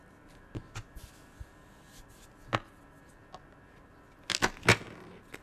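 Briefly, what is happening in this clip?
Irregular sharp plastic clicks and taps from art supplies being handled on a table: a glitter glue squeeze bottle and a felt-tip marker being put down, picked up and opened.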